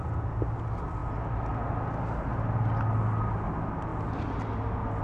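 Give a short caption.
Steady low mechanical hum with a faint, steady high whine over it and a few light ticks.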